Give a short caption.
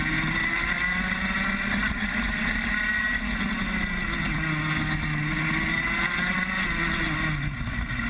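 Rotax Max kart's 125cc single-cylinder two-stroke engine, heard up close from onboard. It revs up and drops off again and again as the kart accelerates and brakes around the circuit.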